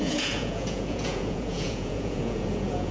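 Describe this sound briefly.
Metal spatula knocking and scraping against the steel cold plate of a rolled ice cream machine as the mixture is chopped and spread.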